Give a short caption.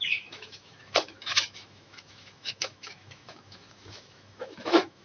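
Latex balloons being handled and shifted on a pile of balloons: short rubbery squeaks and rubs scattered through.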